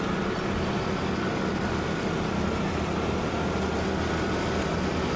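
Motorbike engine running steadily while riding, over a steady rushing noise; it starts abruptly a moment in.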